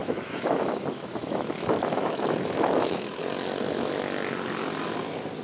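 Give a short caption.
Motocross dirt bike engines running at a distance, their sound surging and fading as the bikes work around the track.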